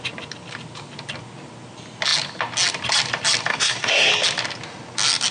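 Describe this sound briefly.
Hand ratchet clicking in short runs as the bolts of a motorcycle's shifter assembly are undone, with metal tools and parts clinking.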